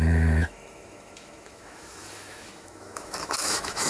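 Cardboard shipping box being opened: irregular scraping and tearing of cardboard and tape, starting about three seconds in.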